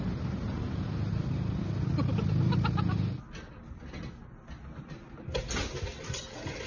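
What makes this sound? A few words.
skateboard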